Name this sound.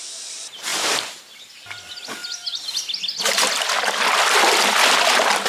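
birds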